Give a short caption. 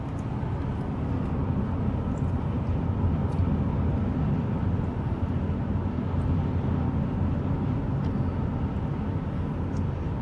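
Steady low road rumble heard inside a moving car's cabin: tyre and engine drone at highway speed, with a few faint ticks.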